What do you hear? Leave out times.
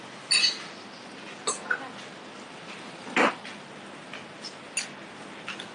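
Scattered clinks and knocks of dishes, glasses and cutlery being handled, some ringing briefly.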